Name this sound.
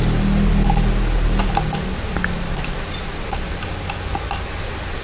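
computer mouse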